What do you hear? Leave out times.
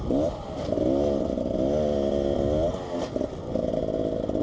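A 2019 Beta Xtrainer two-stroke dirt bike engine being ridden on a trail, heard close up from the bike.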